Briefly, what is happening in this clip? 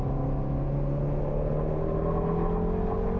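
Shelby GT350's 5.2-litre flat-plane-crank V8 driven hard on a race track, heard from inside the cabin.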